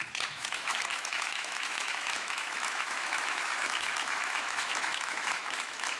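Audience applauding: dense clapping that starts abruptly and holds steady, thinning slightly near the end.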